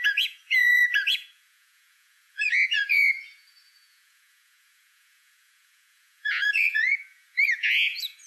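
A songbird singing: short phrases of clear whistled notes and quick warbles, in two groups separated by a pause of about three seconds.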